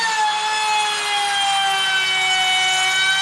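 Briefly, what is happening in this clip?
Makita compact trim router running at full speed with a steady whine as its bearing-guided carbide bit cuts a test notch along the edge of a board.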